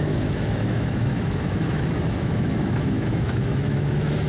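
Many motorcycle engines running together at idle and low revs, a steady mixed drone from a column of motorcycles setting off slowly.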